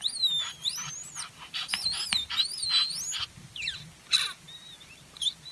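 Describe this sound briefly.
Japanese Chin dog making high-pitched whining squeals: many short squeaks that slide up and down in pitch.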